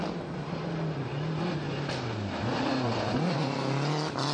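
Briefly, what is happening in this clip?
Rally car engine at high revs.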